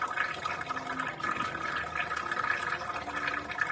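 Breath blown through two drinking straws into two small cups of water at once, making a steady bubbling.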